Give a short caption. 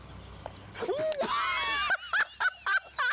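A quick run of high-pitched squealing calls that swoop up and down in pitch as a monkey and a puppy scuffle, over wind rumble on the microphone.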